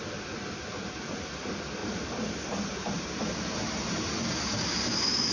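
Koleje Mazowieckie SA135 diesel railcar running past along the platform, its engine and wheels on the rails growing louder as it comes alongside. A brief high-pitched squeal comes about four and a half seconds in.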